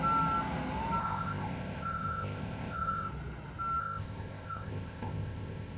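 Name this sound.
backhoe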